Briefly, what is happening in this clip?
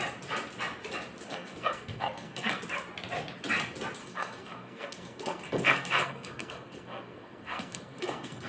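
American pit bull terrier giving short barks and yips, with high wavering whines between them, over many quick sharp taps.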